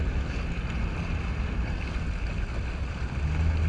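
Jet ski engine running at low speed over the hiss of water and spray. The engine note grows louder about three and a half seconds in.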